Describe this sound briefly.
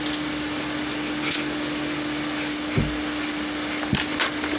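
Light, irregular metallic clicks and taps as small carburetor parts (screws, jets, float bowl) are handled and set down on a 24 mm Mikuni carburetor and an aluminium tray during reassembly. A steady low hum runs underneath.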